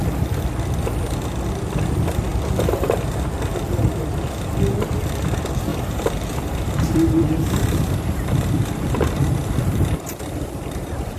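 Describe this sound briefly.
Bicycle being ridden along a concrete path.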